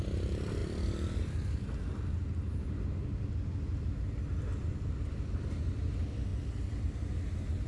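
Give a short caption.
Heavy diesel engines running with a steady, unchanging low hum.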